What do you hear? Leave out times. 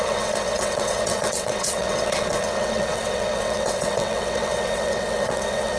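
Hot-air popcorn maker running with a steady fan whir while kernels pop in many sharp cracks.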